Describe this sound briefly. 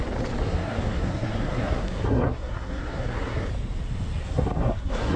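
Wind buffeting the handlebar-mounted camera's microphone over the rumble of knobby mountain bike tyres on a loose dirt trail at speed, with a few sharp knocks from bumps and several brief quieter moments.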